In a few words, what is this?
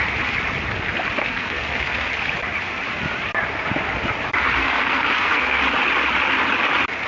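water spray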